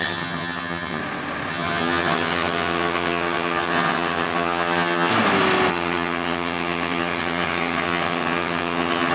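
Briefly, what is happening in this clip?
Inside a Dennis Dart bus with Alexander ALX200 body.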